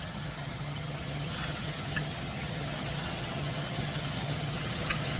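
Honey-apricot-glazed chicken sizzling on a hot grill pan, a steady hiss of the glaze caramelizing that grows louder about one and a half seconds in.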